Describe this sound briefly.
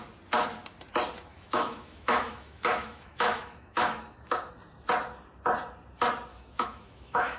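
Japanese adze chopping a notch into a wooden beam.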